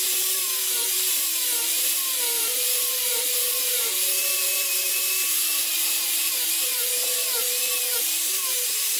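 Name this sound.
angle grinder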